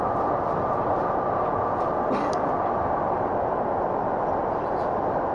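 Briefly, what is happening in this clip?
Cabin running noise of a Tokyu 5050-series commuter train (set 5177F, whose running sound differs from other 5050s): a steady rumble of wheels on rail with a faint thin motor whine, a few short clicks, as the train slows into a station.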